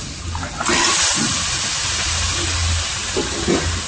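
Marinated raw chicken pieces tipped into hot oil and fried masala in a pressure cooker, bursting into a loud, steady sizzle about a second in.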